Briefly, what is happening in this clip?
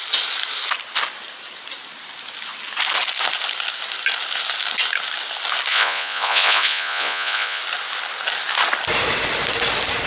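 Meat sizzling on a charcoal grill grate.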